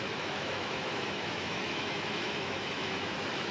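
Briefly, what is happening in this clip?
Jet engines of a Boeing 737 at taxi idle as it rolls onto its stand, heard through window glass as a steady rush of noise.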